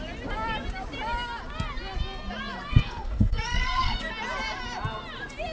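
Several high voices shouting and cheering over one another at a soccer match, with a sharp thump about three seconds in, the loudest sound.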